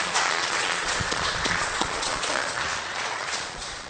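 Scattered applause from a congregation, irregular claps over a room wash, thinning out and fading toward the end.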